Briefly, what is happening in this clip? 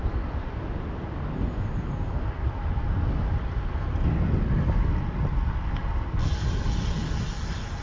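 Wind buffeting the microphone, with tyre rumble on asphalt, as a road bike coasts downhill at speed.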